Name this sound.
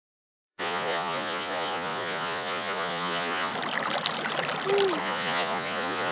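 stream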